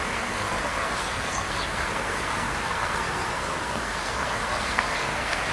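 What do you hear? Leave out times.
Rural outdoor ambience at a level crossing waiting for a train: a steady hiss that swells and fades slowly, with scattered faint bird chirps.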